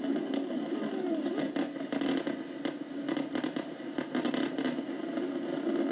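A fireworks display going off: a rapid, irregular run of sharp cracks and pops, several a second, over a steady rumble, heard as played back through a computer's speaker.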